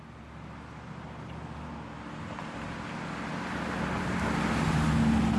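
1960 Chevrolet Impala's 348 cubic-inch V8 engine and tyres as the car drives up and passes close by, the sound growing steadily louder and peaking a little after five seconds in.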